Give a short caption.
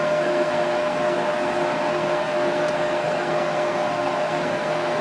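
A water-cooled PC running.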